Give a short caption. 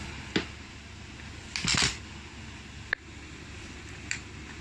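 Sharp plastic-and-metal clicks and clacks from a PPS XM26 airsoft shotgun as its magazine is pushed in and its receiver is handled. About eight separate snaps come at uneven intervals.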